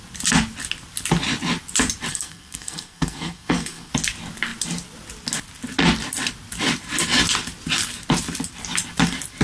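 Foam slime being kneaded and squeezed by hand, giving wet squishing with irregular sticky pops and crackles. The sharpest pops come right at the start and about five and a half seconds in.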